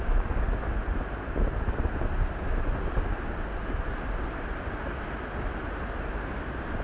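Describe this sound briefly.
Wind buffeting the microphone with a steady, uneven rumble, over the continuous wash of small waves breaking on a sandy beach.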